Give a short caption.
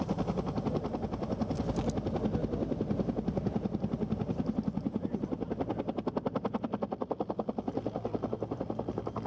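UH-1 Huey helicopter running on the ground, its two-bladed main rotor and turbine giving a steady, rhythmic blade beat.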